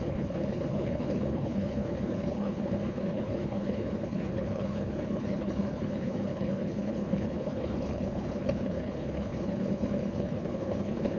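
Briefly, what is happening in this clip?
Caterpillar C13 ACERT diesel engine of a NABI 40-SFW transit bus idling steadily, heard from on board the bus.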